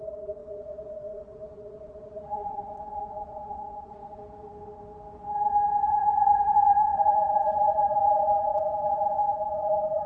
South Lanarkshire, UK - Swinging tube
Recorded with H4N and stereo microphone (Audio-technica, AT822) at the Hamilton Mausoleum, the longest lasting echo for a man-made structure (Perhaps, just in Scotland?).